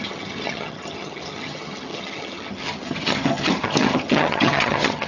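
Gasoline pouring from a plastic gas jug into a riding mower's plastic fuel tank. From about two and a half seconds in, a quick run of sharp clicks and knocks, loudest about four seconds in, as the tank is handled.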